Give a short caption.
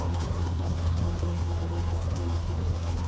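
Cessna 182's six-cylinder piston engine and propeller heard from inside the cabin, throttled back during touchdown and rollout: a steady low drone.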